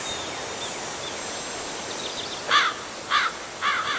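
A bird calling: a short call repeated about every 0.6 s, three times in the second half, over faint outdoor background noise with a few faint high chirps in the first second or so.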